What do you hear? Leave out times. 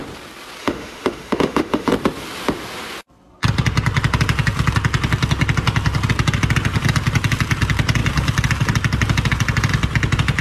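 Consumer fireworks cakes firing: a long string of rapid launch thumps and bursting shots.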